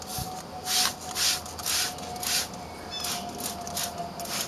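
Hand trigger spray bottle squirting degreaser onto an engine: a run of short hissing sprays, about two a second.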